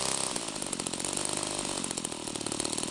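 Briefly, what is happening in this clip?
Small air-cooled engine on a homemade machine running steadily.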